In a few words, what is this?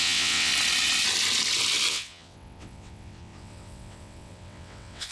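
pouring water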